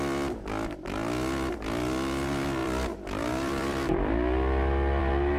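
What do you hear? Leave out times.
Polaris RZR side-by-side's engine, fitted with an aftermarket exhaust, revving hard and dropping back again and again as it is driven through snow.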